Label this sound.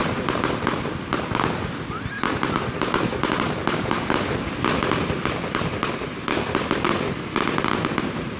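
fireworks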